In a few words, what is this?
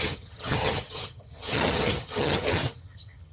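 crochet hook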